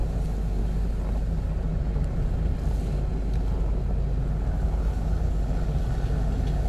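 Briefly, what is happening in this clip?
Chevrolet Silverado pickup carrying a slide-in camper backing slowly along a snow-packed trail.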